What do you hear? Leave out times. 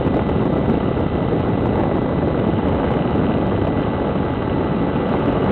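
A model aeroplane's motor and propeller running steadily in flight, mixed with wind rush, heard close up from a camera mounted on the airframe, with a thin high whine held throughout.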